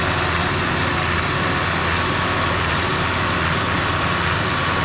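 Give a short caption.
Allis-Chalmers 200 tractor's diesel engine running steadily as it powers a New Idea square baler, a constant low drone under a wash of machine noise.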